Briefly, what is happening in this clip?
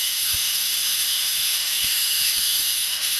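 Machine running with a steady, rapid mechanical clatter and whine.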